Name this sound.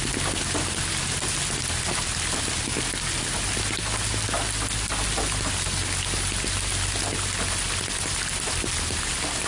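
rain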